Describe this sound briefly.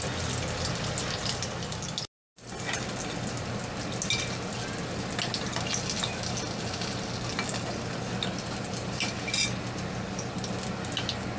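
Battered onion slices (onion bajji) deep-frying in hot oil in a pot: a steady sizzle with frequent crackles and pops.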